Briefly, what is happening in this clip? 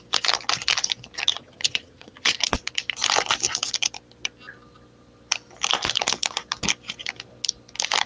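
Foil Pokémon booster pack wrapper crinkling in the hands as fingers pick and pull at its sealed top edge, trying to tear it open: runs of short crackles.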